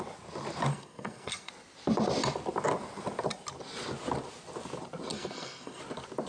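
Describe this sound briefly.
Tongue-and-groove pliers clicking and scraping on a plastic hose-barb fitting as it is snugged into a PVC fitting.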